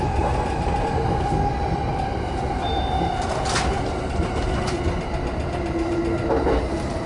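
Electric train running noise from a JR Yamanote Line E235-series train: a low rumble with steady electric motor tones, and a couple of sharp wheel clicks about three and a half and six and a half seconds in.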